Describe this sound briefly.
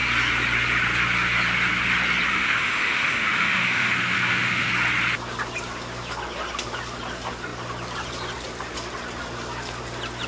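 Dense, unbroken cheeping of a large flock of broiler chicks.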